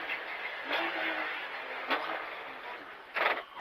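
Porsche 911 (997) GT3 rally car's flat-six engine running at speed, heard from inside the stripped cabin under a steady wash of road and wind noise, with a few brief knocks.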